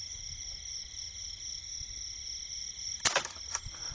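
Night insects trilling steadily in high, even tones, with a single sharp air gun shot about three seconds in and a small click just after. A low thump right at the start.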